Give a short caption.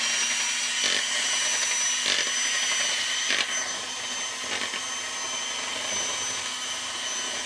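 Electric hand mixer running at one steady speed with a constant whine, its beaters whipping egg yolks and melted butter in a plastic bowl, with occasional clicks.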